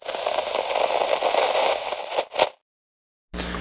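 Crackling, static-like noise for about two seconds, then a brief burst.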